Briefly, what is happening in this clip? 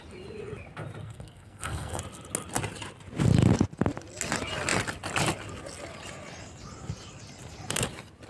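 Irregular snaps and rustles of haakh (Kashmiri collard green) leaves being picked off the plants by hand, a few sharp snaps standing out. Birds chirp faintly now and then.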